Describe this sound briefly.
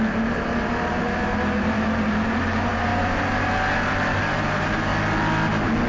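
BMW E30 race car's inline-six heard from inside the stripped cabin, running steadily at moderate revs.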